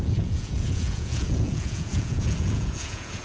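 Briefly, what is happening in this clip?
ATR 42-600 twin turboprop landing close by.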